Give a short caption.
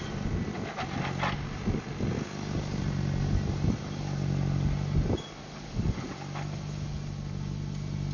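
Ponsse Wisent forwarder's diesel engine running steadily as the machine drives under a heavy load of brush.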